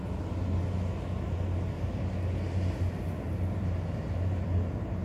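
Motorboat engine running with a steady low drone.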